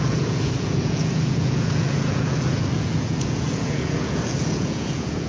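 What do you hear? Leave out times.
Steady low outdoor rumble with a few faint, short high ticks.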